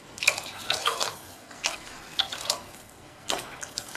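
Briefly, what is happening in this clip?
Water poured into a pressure cooker of hot sautéed vegetables, splashing in several separate spurts.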